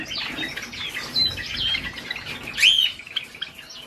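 A flock of Java sparrows chirping: a steady patter of short, high chip notes, with one louder arching call about three seconds in.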